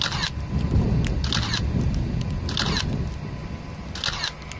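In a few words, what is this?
camera shutter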